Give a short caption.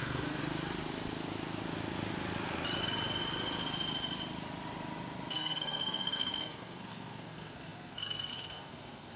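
Lesser goldenback woodpecker (black-rumped flameback) giving three loud, harsh trilled rattling calls, each shorter than the last.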